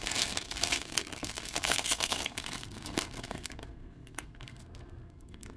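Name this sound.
foil wrapper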